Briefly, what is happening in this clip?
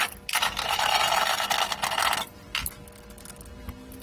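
Screws being turned out of a metal chassis plate with a hand screwdriver: repeated stretches of metal-on-metal scraping and creaking, broken by short pauses.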